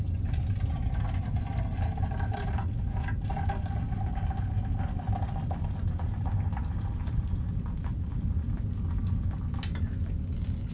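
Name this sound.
pouring liquid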